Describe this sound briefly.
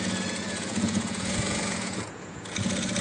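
Sewing machine running steadily as it stitches through folded cloth.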